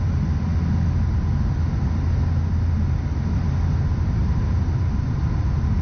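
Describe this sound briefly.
Cabin drone of a Dash 8 Q400's Pratt & Whitney PW150A turboprops and six-bladed propellers on approach, a loud, steady low hum.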